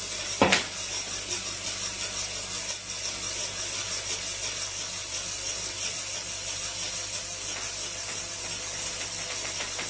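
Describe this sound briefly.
Steady high-pitched hiss and whir with a fine grinding texture, typical of a fast-spinning metal top running on a hard mirror surface.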